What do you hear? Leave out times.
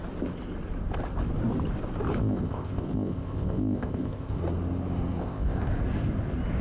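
Jet ski out on the water: a steady rush of wind buffeting the microphone over water noise and the craft's engine.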